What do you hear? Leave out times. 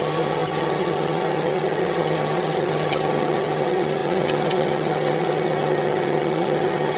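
Cat 289D3 skid steer's diesel engine running steadily as the machine pushes dirt with its dozer blade, heard from inside the closed cab, with a steady hum.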